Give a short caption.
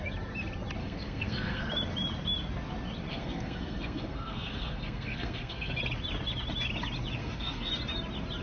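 A crowd of baby ducklings and chicks peeping, with many short, high peeps overlapping, over a low steady background hum.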